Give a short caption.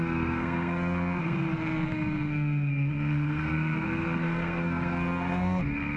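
Onboard sound of a YCF 125cc four-stroke single-cylinder pit bike engine at racing pace. The revs climb under acceleration and fall away several times as the bike slows for corners, with a steady high hiss underneath.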